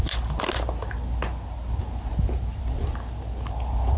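A man chewing a mouthful of MRE granola with milk and blueberries: a few sharp crunches in the first second and a half, then quieter chewing.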